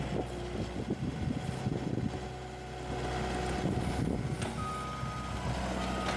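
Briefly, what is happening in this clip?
Bobcat T250 tracked skid steer's Kubota V3300 four-cylinder turbo diesel running steadily as the machine drives on gravel.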